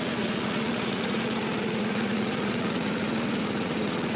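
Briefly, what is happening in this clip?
Tecumseh TVS90 single-cylinder four-stroke engine on a push lawn mower, running at a steady speed with an even, unchanging tone.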